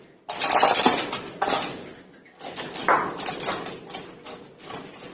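Sliced onions tipped from a plate and spread by hand over an aluminium-foil-lined baking tray, the foil rustling and crinkling under the hand in irregular bursts.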